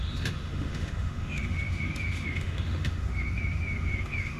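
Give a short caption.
Songbirds singing in short, repeated chirping trills over a steady low rumble, with a few faint sharp clicks.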